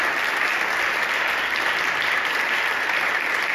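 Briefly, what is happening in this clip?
The choir's last chord fading out.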